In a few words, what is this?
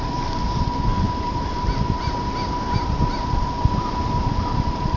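wind noise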